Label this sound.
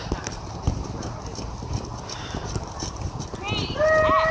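horse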